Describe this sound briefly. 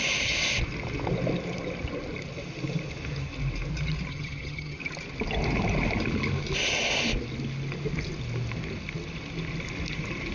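Scuba regulator breathing heard underwater.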